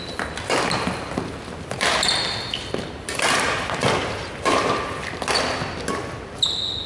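Badminton rackets striking a shuttlecock in a rally: about six sharp hits a little over a second apart, each echoing in a large hall. Sports shoes squeak briefly and high on the wooden court floor between the hits.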